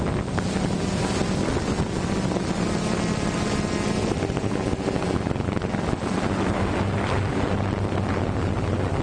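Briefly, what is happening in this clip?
A quadcopter drone's rotors buzz steadily, with wind rushing over the microphone. The motor pitch wavers and shifts a few times as the drone comes down low over the ground.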